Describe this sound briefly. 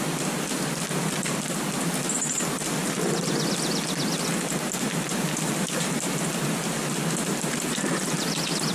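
Steller's jays pecking at peanuts on wet concrete.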